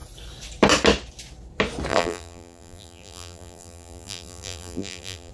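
Sharp clacks of tools knocking on a wooden workbench as scissors are set down: a close pair about half a second in and two more about a second later.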